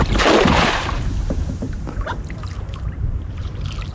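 A five-foot cast net landing on the water, a splash about half a second in, followed by a faint low rumble and a few small ticks.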